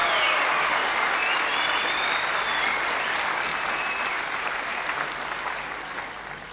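Audience applauding after a kapa haka item, the clapping fading away gradually.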